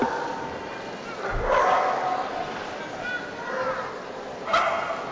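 A dog barking three times, a couple of seconds apart, over background talk.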